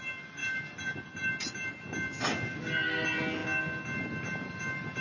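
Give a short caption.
Freight train of gondola cars rolling through a grade crossing, wheels rumbling and clicking over the rail joints, while the crossing bell rings steadily. A train horn sounds in the long, long, short, long crossing pattern.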